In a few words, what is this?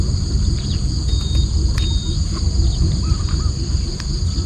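insects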